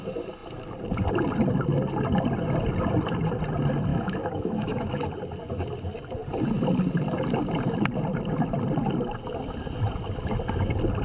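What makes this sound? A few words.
bubbles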